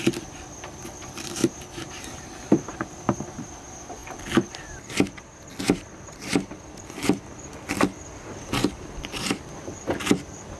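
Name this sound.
insects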